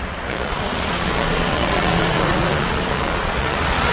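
Motor scooter passing on a wet road: a low engine hum and the hiss of tyres on wet asphalt grow louder as it approaches, loudest near the end.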